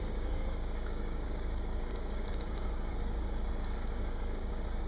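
Steady low rumble of car engines idling, with a few faint ticks about two seconds in.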